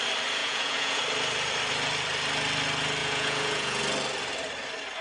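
Jigsaw cutting through an ebony fingerboard blank, the blade running steadily through the wood; the saw winds down near the end as the cut finishes.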